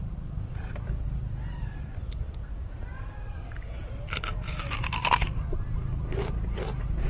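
A crisp bite into a raw wax apple about four seconds in: a quick run of crunches as the firm, juicy flesh breaks. Then slower crunching as it is chewed.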